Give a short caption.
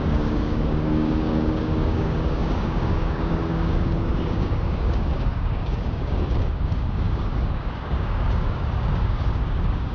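Car driving on the road: steady engine and tyre noise.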